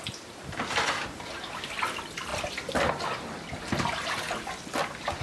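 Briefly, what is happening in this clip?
Hands washing raw chicken in a metal basin of water: irregular splashing and sloshing.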